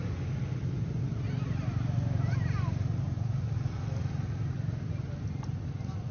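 A steady low rumble, like a motor running in the background, under faint voices. A few short high gliding calls come about two seconds in.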